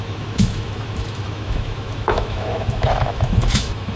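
Boiled potatoes being pressed flat with the bottom of a container on aluminium foil: three sharp taps, with quiet handling noise between them.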